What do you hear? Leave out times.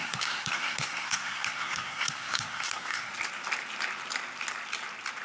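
An auditorium audience applauding.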